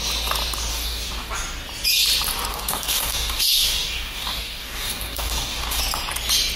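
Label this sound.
parrot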